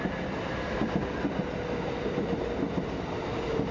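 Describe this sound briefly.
Electric commuter train running past at close range, its wheels clattering over the rails, with a motor whine that slowly falls in pitch.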